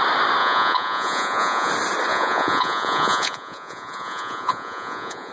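Radio-telemetry receiver's speaker giving short beeps about every two seconds over a hiss of static: the pulsed signal of a rattlesnake's implanted radio transmitter, which is close by. The hiss drops to a fainter level about halfway through, and the later beeps are fainter too.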